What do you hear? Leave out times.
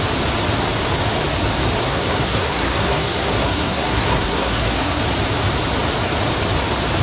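Steady rushing of a wide waterfall pouring into a pool, an even, unbroken noise.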